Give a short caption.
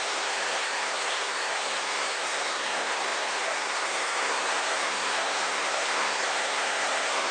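Waterfall cascading down a steep rock face: a loud, steady rush of water.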